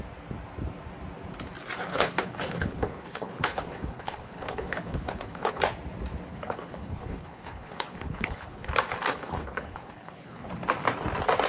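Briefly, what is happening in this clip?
A clear plastic bag crinkling as it is handled and cut open with scissors. The sound is a run of sharp crackles and clicks that comes in several long loud stretches.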